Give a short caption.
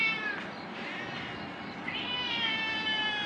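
Spotted tabby cat meowing to be fed its milk.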